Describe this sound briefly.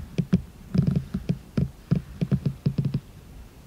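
A hand patting and rubbing a fleece blanket with a cat underneath.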